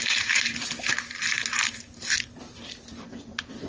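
Candy wrapper crinkling and rustling loudly close to the microphone for about two and a half seconds, then a single sharp tick near the end.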